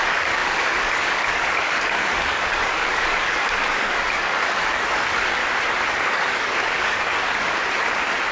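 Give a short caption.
A large audience applauding.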